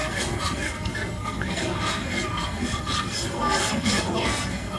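A utensil stirring warming milk and cream in a saucepan, scraping against the pan in quick repeated strokes.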